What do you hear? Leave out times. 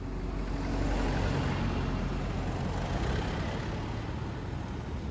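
Road traffic: a car passing.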